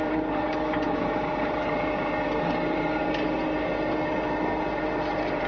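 Skid steer running steadily with its vibratory roller attachment, packing down freshly spread dirt; the engine holds a constant pitch.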